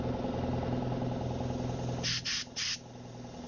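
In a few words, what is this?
air blow gun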